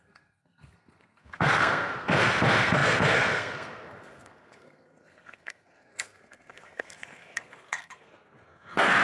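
Rifle gunfire: one shot about one and a half seconds in, then a quick burst of several shots, each echoing out. Scattered fainter single shots follow, and near the end comes another loud report with a long echo.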